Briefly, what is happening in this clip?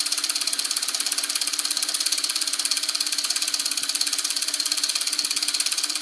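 Homemade two-cylinder solenoid engine running at speed: its two 12-volt long-stroke solenoids, pushrods and roller rockers drive a cast iron crank with a fast, even mechanical clatter.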